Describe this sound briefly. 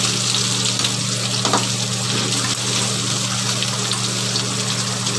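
Pork pieces sizzling as they fry in oil in a wok, with scattered pops and a spatula stirring them now and then. A steady low hum runs underneath.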